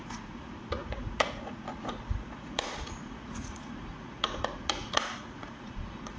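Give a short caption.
AA batteries being fitted one by one into the battery compartment of a plastic RC transmitter: irregular sharp clicks and clinks as each cell is pushed into place.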